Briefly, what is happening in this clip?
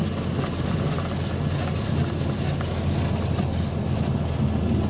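Light aircraft's piston engine running steadily at low power, a loud, even low drone.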